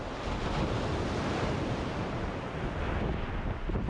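Sea waves washing and breaking over shoreline rocks, mixed with heavy wind buffeting the microphone.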